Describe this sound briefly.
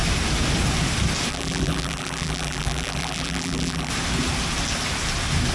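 Steady rain falling.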